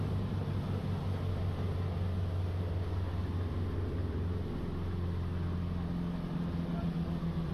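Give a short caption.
Tour boat's engine running under way, with wind and water rushing past.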